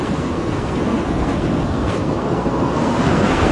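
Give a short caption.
Surf washing and breaking on an ocean beach, with wind buffeting the microphone.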